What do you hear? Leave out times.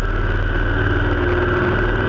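Jet boat running at high speed across open water, its engine drone mixed with rushing wind and water.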